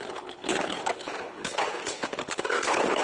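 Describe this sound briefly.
Beyblade Burst tops spinning in a plastic stadium: a steady scraping whir of their tips on the floor, broken by many sharp plastic clacks as they strike each other and the wall.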